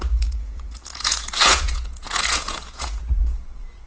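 A stack of trading cards sliding and rubbing against each other as the cards are flipped through by hand: two long papery swishes, with a few light clicks.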